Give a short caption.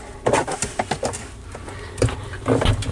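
Braided stainless steel faucet supply lines being worked through a hole in a cabinet wall: the metal fittings clink and rattle and the hoses scrape, with scattered sharp knocks.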